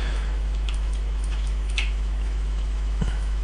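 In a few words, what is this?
computer mouse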